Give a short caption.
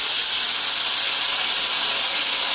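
Soy sauce hitting a hot pan of carrots in sesame oil and sizzling loudly, starting suddenly and slowly dying down.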